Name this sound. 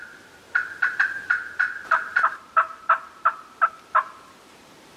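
turkey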